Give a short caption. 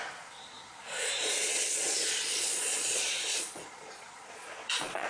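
Breath noises from a person eating.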